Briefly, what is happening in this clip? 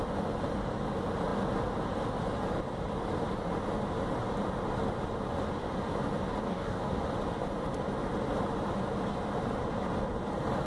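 Steady road noise of a car driving along a highway, heard from inside the cabin: engine and tyre noise running continuously.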